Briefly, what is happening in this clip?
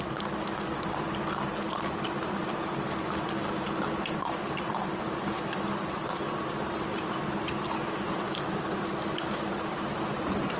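A person eating rice and curry by hand.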